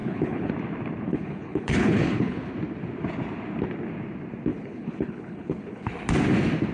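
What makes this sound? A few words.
fireworks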